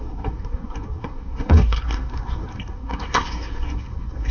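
Water poured over the car roof and sunroof glass, heard from inside the cabin, with splashes and drips and a thump just under two seconds in. The water is a leak test of the newly fitted sunroof glass.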